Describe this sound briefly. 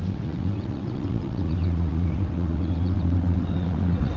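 Low, steady rumble of approaching diesel freight locomotives, still out of sight, slowly growing louder.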